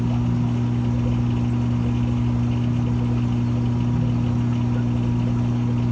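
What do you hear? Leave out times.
Aquarium filter and air equipment running: a steady low hum with water bubbling and trickling in the tank.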